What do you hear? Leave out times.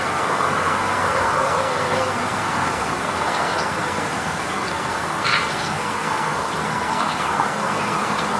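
Wild bees buzzing in flight around their nest. The buzz wavers in pitch and swells as bees pass close, with a few short ticks.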